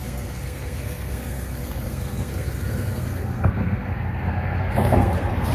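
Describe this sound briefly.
A low, steady rumble that builds in loudness.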